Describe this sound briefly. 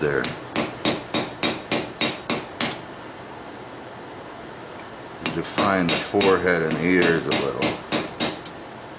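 Hand hammer striking a red-hot railroad spike on a steel anvil, shaping the forged lion head.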